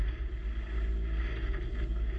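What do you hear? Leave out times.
Steady heavy wind rumble on the microphone mixed with the rush and slap of choppy water, from a boat moving across open water.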